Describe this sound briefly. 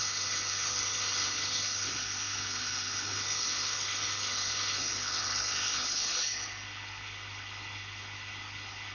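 Table saw starting up and running.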